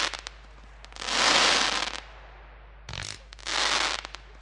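Aerial fireworks shells bursting into crackling glitter stars: a sharp burst at the start, then waves of dense crackle, the loudest about one and a half seconds in, and a short pop near three seconds followed by another wave of crackle.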